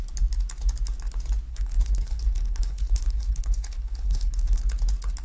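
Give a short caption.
Typing on a computer keyboard.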